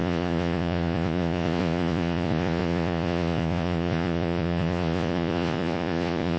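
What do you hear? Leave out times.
Spray booth ventilation fans running: a steady rush of moving air with a low hum underneath.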